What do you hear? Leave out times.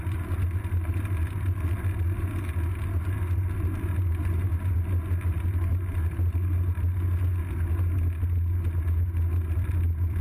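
Steady low rumble of wind buffeting and road vibration picked up by a GoPro Hero 2 mounted on a moving bicycle's seat post.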